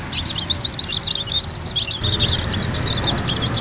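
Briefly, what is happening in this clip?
A brood of baby chicks peeping.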